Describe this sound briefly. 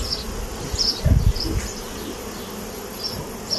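Honeybees buzzing steadily over an open hive.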